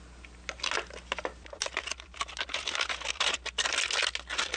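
Clear plastic packaging crinkling and crackling in irregular rustles as hands tear it open and pull the Beyblade parts out, with one sharp click about one and a half seconds in.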